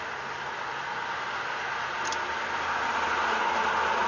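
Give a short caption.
Cloth rubbing and brushing right against the microphone, a rough rustle that swells and fades in several long waves.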